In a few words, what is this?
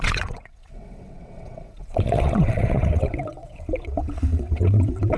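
underwater water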